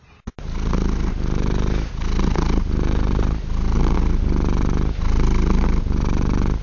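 Domestic cat purring close up. It starts suddenly about half a second in, then keeps a steady rhythm of breaths in and out, a little under one a second.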